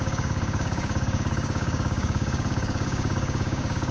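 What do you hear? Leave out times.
Outrigger fishing boat's engine running steadily while the boat is under way, loud and even throughout with no change in pitch.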